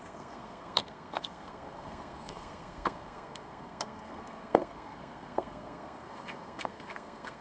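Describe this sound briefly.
Irregular metallic clicks and taps of a 13 mm wrench on a car battery's terminal clamp as the battery is disconnected.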